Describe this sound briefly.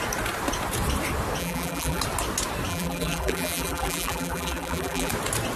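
Scattered light clicks and taps, a dozen or so at irregular intervals, from a screwdriver and small parts being handled, over a steady low background hum.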